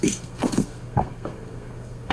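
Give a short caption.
Scattered rustling and crinkling of paper and packaging being handled.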